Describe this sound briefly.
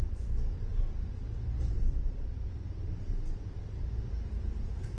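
Steady low rumble of a double-decker bus driving along, heard from inside on its upper deck, with a few faint rattles.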